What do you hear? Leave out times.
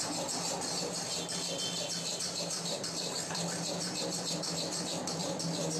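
A spoon scraping quickly and steadily around the bottom of an aluminium kadhai, stirring caramelised sugar syrup off the heat to cool it, in a fast even scratching rhythm.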